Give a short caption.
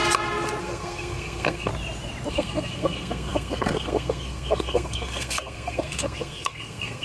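Chickens clucking.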